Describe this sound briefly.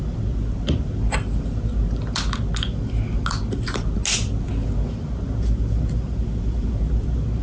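Plastic lipstick tubes and caps being handled, giving a scattering of small sharp clicks and taps over a low room hum.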